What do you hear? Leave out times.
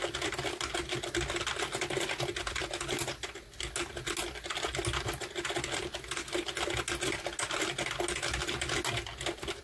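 Fast, continuous typing on a membrane computer keyboard: a dense run of key presses with a few brief pauses.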